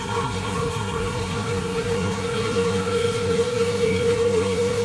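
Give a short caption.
Electric motor of a powered motorcycle lift running steadily as it tilts a motorcycle up, a constant whine over a low hum.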